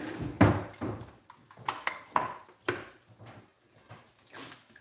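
Fresh eggs being cracked over a stainless steel mixing bowl: a few sharp taps and cracks of shell, with the shell pulled apart over the bowl.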